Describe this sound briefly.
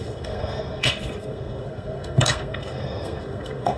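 Three sharp clicks from handling an electric red-and-blue-light hairbrush.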